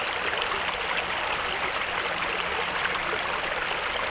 Piechowice, Poland - (887) Mountain brook
Recording from a stone in the brook.
Recorded with Olympus LS-P4.
powiat karkonoski, województwo dolnośląskie, Polska